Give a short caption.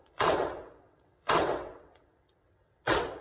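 Semi-automatic pistol fired in slow, steady strings at an indoor range, about seventeen shots.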